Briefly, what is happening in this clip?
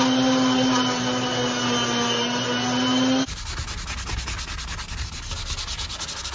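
Wooden knife handle pressed against a stationary belt sander: a motor whine with the wood grating on the moving belt, in several cut-together passes.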